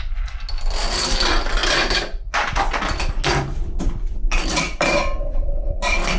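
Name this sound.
dominoes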